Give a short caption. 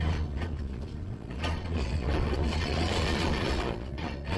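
Komatsu 200's diesel engine running steadily under load.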